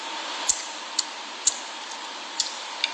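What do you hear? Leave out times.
Metal spoon clinking and scraping against a ceramic bowl while someone eats: about a dozen short, sharp clinks at uneven intervals over a steady background hiss.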